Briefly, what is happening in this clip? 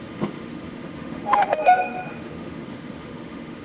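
Jelly slime being pressed flat and pulled by hands on a wooden tabletop.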